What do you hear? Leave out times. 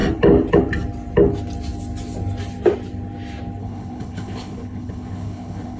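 Hands working soft bun dough on a wooden board: rubbing and patting.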